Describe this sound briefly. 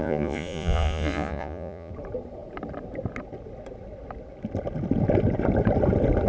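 Scuba breathing through a regulator, heard underwater.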